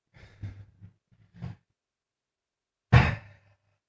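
A man's sigh about three seconds in, after a few faint breaths.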